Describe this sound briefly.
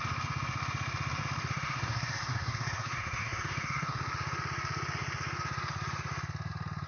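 Robin-Subaru EY15 single-cylinder four-stroke engine on a Neva motor-cultivator running steadily as the tines work the soil.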